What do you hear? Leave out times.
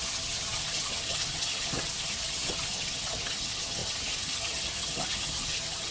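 Steady splashing hiss of a thin waterfall falling off a rock ledge onto stones, with a few faint clicks of footsteps on rock.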